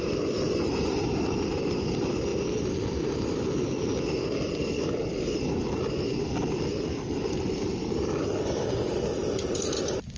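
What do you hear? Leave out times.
Scattered crackles and clicks.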